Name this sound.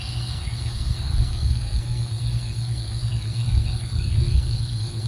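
insects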